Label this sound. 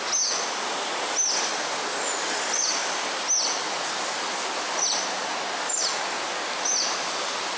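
animal chirps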